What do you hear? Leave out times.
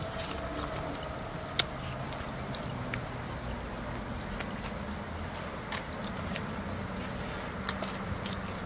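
Spring water trickling and dripping around a black plastic hose at the spring's intake, with a few faint sharp clicks as the hose is handled.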